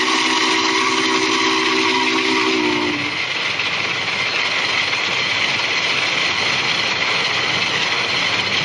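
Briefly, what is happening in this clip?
Model Union Pacific 844 steam locomotive sounding its chime whistle.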